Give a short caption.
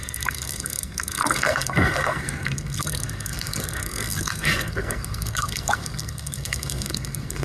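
Water splashing and sloshing in an ice-fishing hole as a hand reaches in and a hooked lake trout thrashes at the surface. The splashes come irregularly.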